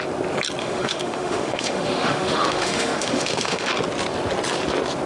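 Close-miked mouth chewing a cocoa cream puff filled with bubble-tea pearls: a quick, irregular run of wet squishing clicks and smacks, several a second.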